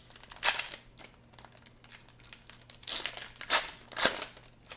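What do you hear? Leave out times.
Shiny wrapper of a Skybox basketball card pack being torn open and crinkled by hand, in a few crackly bursts.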